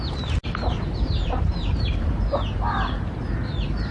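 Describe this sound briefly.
Chickens in the yard.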